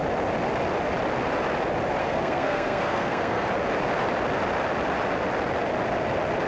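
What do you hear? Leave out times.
Bristell NG5 light aircraft in flight heard from an onboard camera: a loud, steady rush of wind and engine noise.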